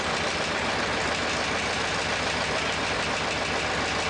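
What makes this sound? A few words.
tractor engine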